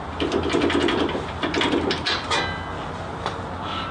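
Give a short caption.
Hand ratchet wrench clicking in short runs as a bolt on a riding mower's engine is tightened.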